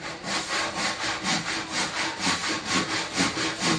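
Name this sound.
hand saw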